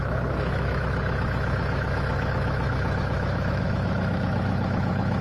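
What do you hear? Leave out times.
Engine of a 4x4 vehicle running at a steady pace while it drives along, an even low hum that neither rises nor falls, heard from the open back where the riders stand.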